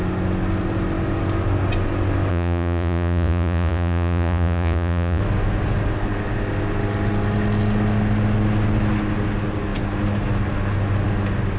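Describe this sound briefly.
MG Midget race car's engine at full race pace, heard from inside the cockpit.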